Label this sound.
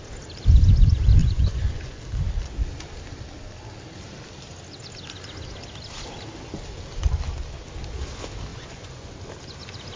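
livestock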